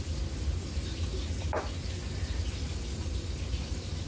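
Steady faint hiss with a low hum, and one sharp tap about two seconds in.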